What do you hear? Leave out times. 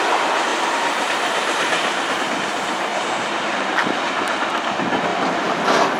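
A freight train of tank cars rolling past, the wheels clattering over rail joints.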